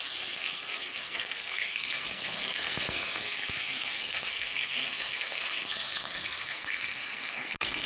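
Rohu (rui) fish steaks shallow-frying in hot mustard oil in a kadai: a steady sizzle with fine crackling as the pieces brown to a reddish colour.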